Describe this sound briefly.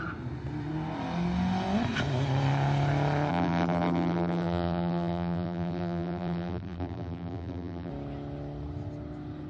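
Two cars accelerating hard down a drag strip on a quarter-mile run.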